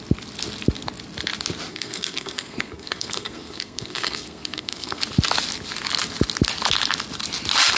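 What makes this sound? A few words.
card pack wrapper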